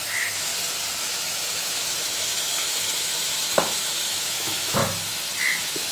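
Chopped onion, tomato and green chilli frying in oil in a pan with a steady sizzle as turmeric powder is stirred in. The metal spoon knocks against the pan twice, a little after the middle.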